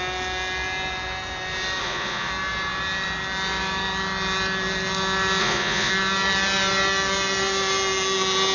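Radio-controlled model airplane's motor droning steadily in flight. It grows louder as the plane comes closer, and near the end its pitch drops as it passes overhead.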